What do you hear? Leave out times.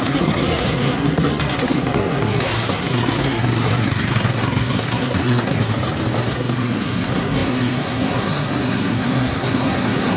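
Handheld motorized tool buzzing against metal strips and a sheet-metal dustpan fixed to a wooden board, making a loud, continuous rattling drone whose low pitch shifts up and down.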